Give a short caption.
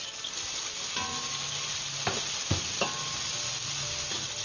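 Sliced onion, tomato and red chilli sizzling in hot oil in a wok, stirred with a metal spatula that knocks and scrapes against the pan a few times.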